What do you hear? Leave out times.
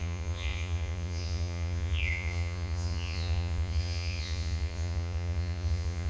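Birds calling in surrounding trees: many short high chirps and quick downward-sliding calls, scattered across the whole stretch, over a steady low rumble.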